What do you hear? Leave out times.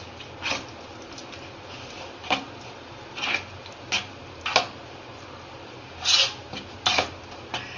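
A spoon stirring thick semolina, curd and water batter in a plastic bowl: about a dozen short scrapes and squelches at an uneven pace.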